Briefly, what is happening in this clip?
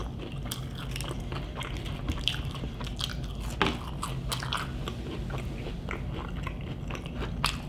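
A person chewing and biting fried fast food close to the microphone, with many irregular crisp crunches and wet mouth clicks.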